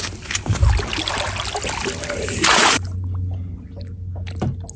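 Water splashing and sloshing as a large hooked trout thrashes at the surface beside the boat, with a loud burst of splashing just before three seconds in. Then the sound drops to a quieter, steady low hum.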